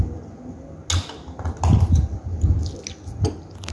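Cardboard UHT milk carton being handled and its plastic cap twisted open, giving a few short, sharp crackles and clicks spread over a few seconds.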